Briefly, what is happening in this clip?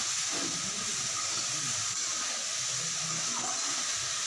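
Vegetables frying in a steel kadai on a gas stove: a steady sizzling hiss.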